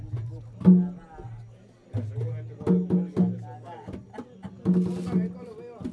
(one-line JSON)
{"title": "San Basilio Del Palenque, Bolívar, Colombia - Lumbalu Evaristo Marquez 02", "date": "2013-07-15 02:03:00", "description": "Last night of the funeral ritual celebrated in San Basilio de Palenque.\nZoom H2n inner microphones\nXY mode, head's level", "latitude": "10.10", "longitude": "-75.20", "timezone": "America/Bogota"}